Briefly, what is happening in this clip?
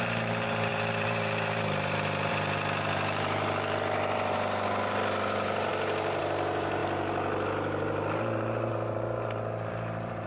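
GAZ-69 off-roader's four-cylinder petrol engine working on a steep grassy slope, its revs rising and falling.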